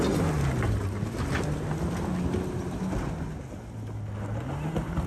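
Jeep Wrangler Rubicon working up an off-road climb on its winch: a steady motor tone drops in pitch about a second in and rises again near the end, with a few light knocks along the way.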